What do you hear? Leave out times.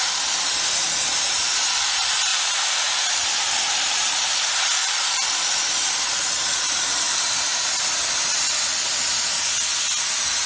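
High-pressure water jet from a pressure-washer lance blasting paint off a steel pipe: a loud, steady hiss of spray on metal.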